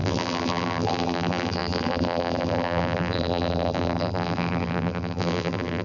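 Badminton rally: several sharp racket hits on the shuttlecock, with short squeaks of shoes on the wooden court and voices chattering in the echoing sports hall.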